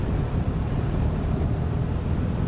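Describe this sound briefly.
Wind rushing over the microphone on a moving Gilera Fuoco three-wheeled scooter, with the scooter's single-cylinder engine running underneath at a steady pace.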